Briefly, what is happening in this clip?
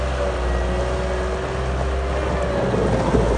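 Bobcat 863 skid steer's diesel engine running steadily as the machine drives and works its loader arms, its pitch shifting as the hydraulics take load.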